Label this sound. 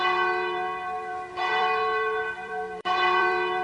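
church bell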